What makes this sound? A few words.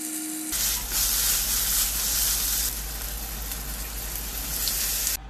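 frying pan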